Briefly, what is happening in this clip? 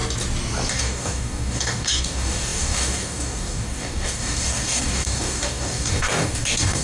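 Galvanized steel tension band clinking against a steel fence post and its bolt as it is opened, bent around the post and a bolt is pushed through its ends.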